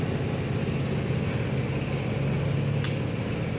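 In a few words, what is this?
machinery hum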